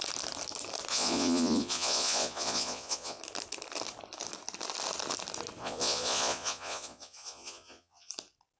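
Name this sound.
candy wrapper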